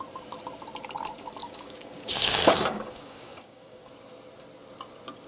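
Whisky glugging out of a bottle onto ice in a glass in a quick row of short gurgles, then a loud fizzing hiss of carbonated water lasting about a second, followed by the soda pouring quietly over the ice to make a highball.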